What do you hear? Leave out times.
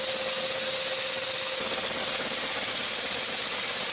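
Automatic chain link fence machine running as it weaves diamond wire mesh.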